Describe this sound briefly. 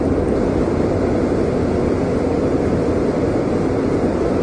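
Automated car wash air dryers blowing steadily, heard from inside the car's cabin as an even, unbroken noise.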